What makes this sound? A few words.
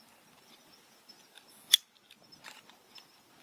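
ambience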